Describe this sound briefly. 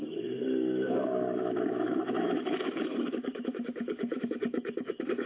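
Made-up Bramatherium call built from camel, moose and bull recordings.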